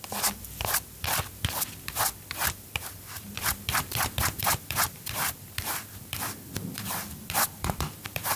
Sound effects > Objects / House appliances
COMCell Cinematis RandomFoleyVol5 Peripherals Phone Browsing
Soft, intimate phone scrolling and taps with quiet, responsive touch textures. This is one of the several freebies from my Random Foley | Vol.5 | Peripherals | Freebie pack.
taps, browsing, intimate, subtle, touchscreen, peripheral, navigation, scrolling, phone, foley